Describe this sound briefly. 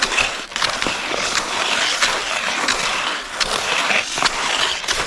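Skis scraping and swishing steadily over packed snow, with irregular sharp crunches of pole plants and ski strides.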